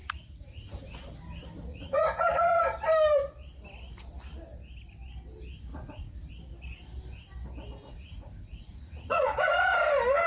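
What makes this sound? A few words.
rooster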